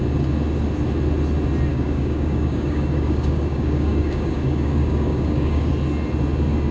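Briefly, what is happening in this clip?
Airbus A321 cabin noise in flight: the jet engines and rushing airflow make a steady, unchanging low rumble with a few faint steady tones above it.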